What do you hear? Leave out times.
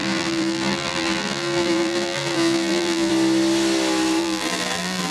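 Pro Stock 4x4 pulling truck's engine running flat out under load while dragging a weight-transfer sled, holding a steady high pitch.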